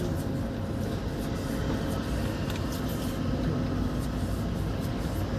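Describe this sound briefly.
Steady low rumble with a faint constant hum and light hiss inside a truck cab; there are no distinct events.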